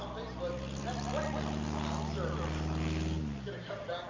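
Piper Super Cub's engine and propeller at high power close by, a steady drone whose pitch drops and fades about three and a half seconds in as the plane goes past.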